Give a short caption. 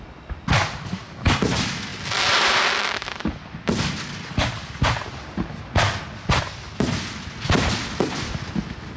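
Aerial fireworks launching and bursting, a string of sharp bangs.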